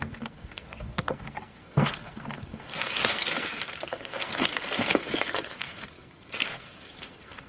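Dry, crumbly mud and dead leaves rustling and crackling as they are handled and broken, with a single knock about two seconds in.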